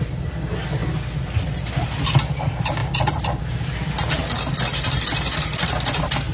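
Wire whisk clicking against the sides of an enamel saucepan as a thick brown gravy is whisked: scattered ticks at first, then a fast, dense rattle from about three and a half seconds in until just before the end.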